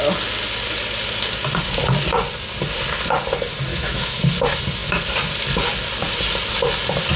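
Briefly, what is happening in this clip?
Diced potatoes, cauliflower and leeks sizzling in a pot on the stove, a steady hiss, with irregular knocks and scrapes from a wooden spoon stirring against the pot.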